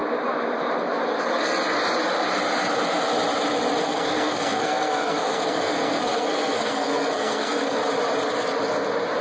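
A pack of NASCAR Sprint Cup V8 stock cars racing past at speed: dense, continuous engine noise that swells about one and a half seconds in and eases off near the end.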